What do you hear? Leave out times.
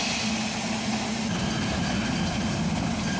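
Narrow-gauge steam locomotive standing with the train, giving a steady low drone under an even hiss.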